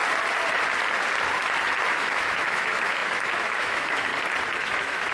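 Audience applauding, a dense clapping that slowly fades.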